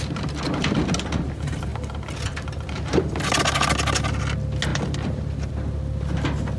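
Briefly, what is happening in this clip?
Young rabbits shuffling on a wire-mesh cage floor and nosing at pellets in a metal feeder.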